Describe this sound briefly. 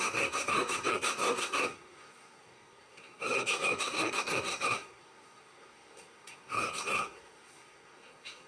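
A small file rasping across the steel spine of a knife clamped in a vise, in quick short strokes that cut decorative notches, with a steady ringing tone under the scraping. It comes in runs broken by short pauses.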